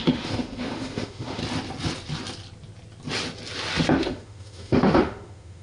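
Foam packing blocks rubbing and scraping against the inside of a cardboard box as a boxed unit is worked up and out. Two louder scrapes come in the second half.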